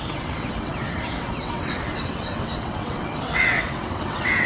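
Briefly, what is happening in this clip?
Wild birds calling.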